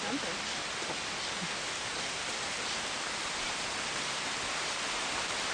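Steady, even hiss of tropical forest ambience on a trail, with a faint voice or two briefly near the start.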